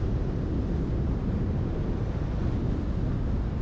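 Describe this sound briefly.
Steady road noise from a moving car: tyre hiss on wet tarmac and wind rushing over the microphone.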